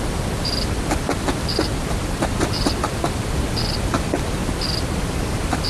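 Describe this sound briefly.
A pheasant pecking at feed.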